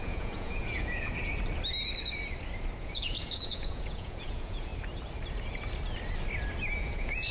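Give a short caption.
Wild songbirds chirping and singing in the surrounding forest, many short calls and trills overlapping throughout.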